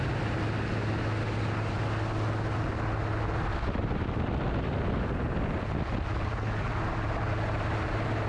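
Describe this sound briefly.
Helicopter running steadily overhead while lifting a slung antenna section: a constant hum with a strong low tone under an even rushing noise.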